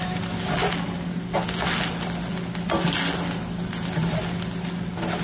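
Two wooden spatulas stirring and tossing fried rice in a stainless steel pan: soft, irregular scrapes and rustles with a few light knocks, over a steady low hum.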